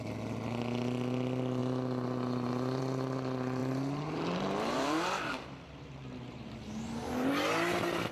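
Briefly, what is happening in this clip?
Car engines: a black classic muscle car's engine runs with a steady low note.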